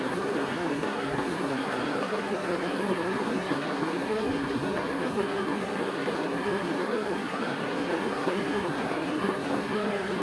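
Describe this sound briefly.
Steady background hiss with a faint low hum, unchanging throughout, with no distinct events.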